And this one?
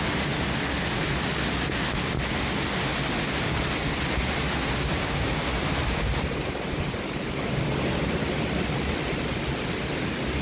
Soundscapes > Nature
STORM-Samsung Galaxy Smartphone, CU Thunderstorm, Severe, Rain, Wind Nicholas Judy TDC
A severe thunderstorm with very heavy rain, booming, rumbling and crashing.
Phone-recording, wind, rain, crash, thunderstorm, rumble, boom, thunder, severe